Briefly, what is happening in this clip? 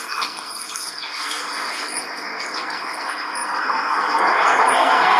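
Steady high-pitched insect chorus.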